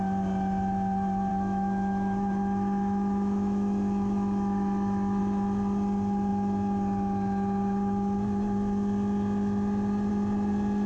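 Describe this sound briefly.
BMW E36 Compact race car's 1.9-litre engine heard from inside the stripped, caged cabin, running hard at high, nearly steady revs that creep slowly upward.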